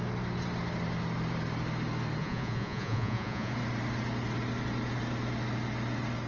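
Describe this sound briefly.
Farm tractor engine running steadily at a constant speed, with a Kuhn FC 4000 RG mower conditioner hitched behind.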